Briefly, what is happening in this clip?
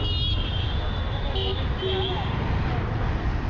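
Busy street traffic: a steady low rumble of engines and road noise.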